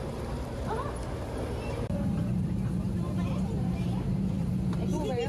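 Steady low rumble of a coach's engine idling. About two seconds in it gives way to a louder, steady airliner cabin hum, with voices near the end.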